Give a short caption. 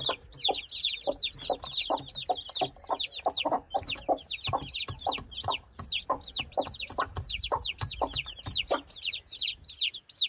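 Day-old chicks peeping continuously in rapid high chirps, over many sharp clicks of beaks pecking grain from a stone feeding trough.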